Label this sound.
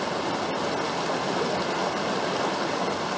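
stream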